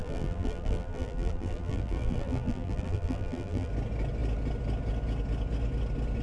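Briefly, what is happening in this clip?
Cirrus SR22's six-cylinder Continental piston engine being started after priming.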